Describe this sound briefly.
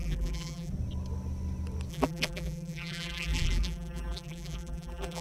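A hooked fish splashing and thrashing at the water's surface in several bursts, over a steady low motor hum.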